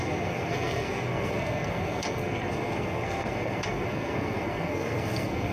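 A few sharp, isolated metallic clicks from hand work on a forklift's steering motor and its wiring, over a steady low hum.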